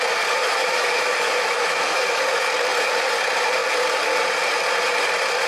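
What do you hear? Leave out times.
Power-driven rotary cutter on a workshop machine running steadily while it cuts a tone-hole recess into a bassoon's wooden body, an even mechanical hum with several fixed tones and no breaks.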